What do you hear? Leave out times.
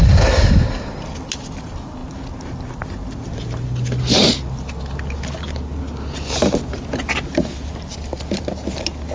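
Hands handling small engine parts.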